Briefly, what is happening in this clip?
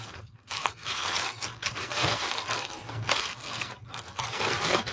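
Tissue paper crinkling and rustling as a small gift is unwrapped by hand. The noise is irregular and continuous.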